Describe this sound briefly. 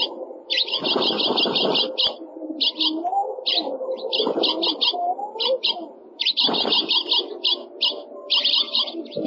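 House finches chirping.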